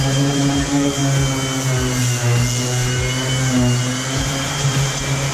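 Random orbital sander running steadily against a bathtub's surface, scuffing it for reglazing.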